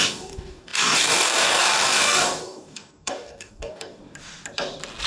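Cordless DeWalt drill driving screws into a pine 2x10 joist to fix a small block onto its end. A short burst comes at the start, then a longer run of about a second and a half that spins up with a rising whine. After that come a few light knocks and clicks, and the drill starts again at the very end.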